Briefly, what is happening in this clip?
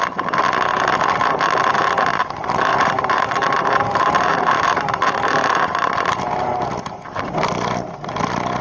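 ATV engine running under way, its pitch rising and falling with the throttle.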